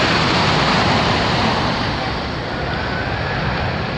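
Surf washing onto a sandy beach: the rush of a wave swells in the first second or two, then eases off.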